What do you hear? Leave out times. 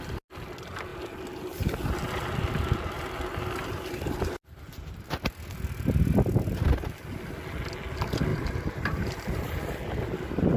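Wind buffeting the microphone of a phone carried on a moving bicycle, gusting up and down, with scattered small clicks.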